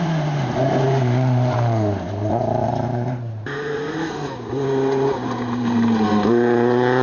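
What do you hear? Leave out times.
Historic rally cars at race pace on a gravel stage, passed one after another: engines revving up and dropping through gear changes, with tyres and spraying gravel hissing. It opens with a BMW 2002 and ends with a Lancia 037's supercharged four-cylinder.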